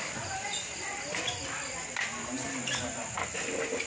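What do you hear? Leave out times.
Low, indistinct background chatter of people talking, with a handful of scattered sharp clicks and pops.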